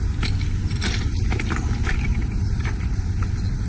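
Wind buffeting the microphone outdoors: a steady low rumble, with a few faint clicks.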